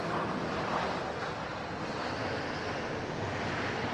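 Twin turbofan jet engines of an Airbus A320 airliner rolling along the runway: a loud, steady roar that swells slightly about half a second in.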